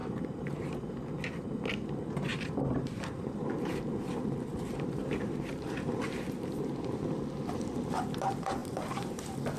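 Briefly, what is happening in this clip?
Wooden spoon stirring and knocking against a pan while minced garlic and sliced green onion fry in chili oil, with a steady sizzle underneath.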